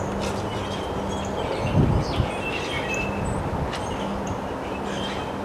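Strong wind blowing through bare trees, with a gust hitting the microphone as a low rumble about one and a half seconds in. Small birds chirp several times over the wind.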